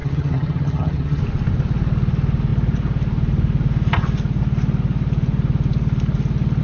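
Small boat's outboard motor idling steadily, a low, even putter that does not change. A brief high chirp sounds about three and a half seconds in.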